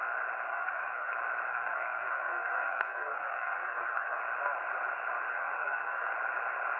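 Steady hiss of band noise from a Yaesu FT-891 HF transceiver's speaker, tuned to an empty 12-meter sideband frequency while listening for replies to a CQ call. The hiss is band-limited like a voice channel, with a faint steady tone under it, and cuts off suddenly near the end.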